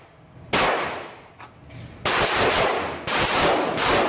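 .45 pistol shots fired on an indoor range: three shots, the first about a second in and the next two about a second apart, each ringing on in the room's echo.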